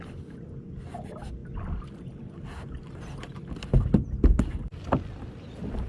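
Hollow thumps and knocks on a small boat's deck as a hooked fish is swung aboard, loudest in a cluster about three and a half seconds in, over a steady low rumble of wind and water.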